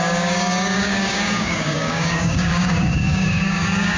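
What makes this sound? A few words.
RC car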